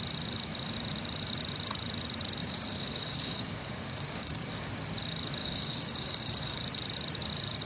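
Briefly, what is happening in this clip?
Evening insect chorus.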